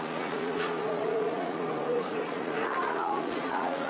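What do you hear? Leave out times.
Inside a city bus: the steady drone of the bus.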